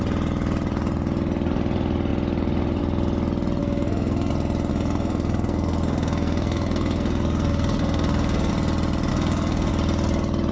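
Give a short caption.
Motor banca's inboard engine running at a steady cruising pitch, a continuous drone.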